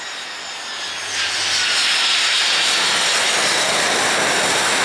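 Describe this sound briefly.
Airbus A319-111's CFM56 turbofans whining steadily on final approach.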